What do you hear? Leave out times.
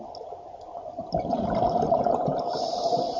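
Scuba diver breathing through a regulator, heard underwater through a camera's dive housing.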